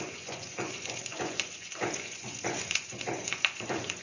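Hot oil sizzling in a small aluminium tempering pan with curry leaves, green chillies and mustard seeds frying, a steel spoon stirring and scraping against the pan. The mustard seeds have not yet begun to pop.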